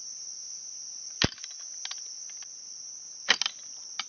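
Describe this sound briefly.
Steady high-pitched drone of insects.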